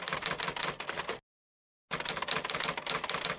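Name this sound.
typewriter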